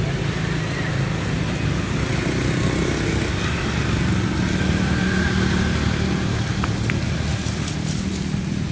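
A motor vehicle engine running steadily nearby: a low, even hum with a faint held tone.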